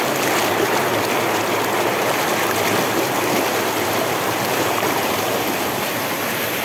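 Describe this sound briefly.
Mountain waterfall rushing.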